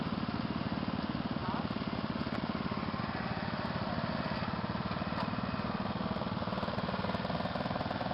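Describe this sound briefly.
Small engine of a modified racing riding mower running steadily at idle, mixed with several ATV engines idling close by.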